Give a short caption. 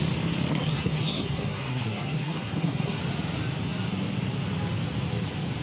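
Steady rumble of a passenger train running along the track as its carriages move away round a curve.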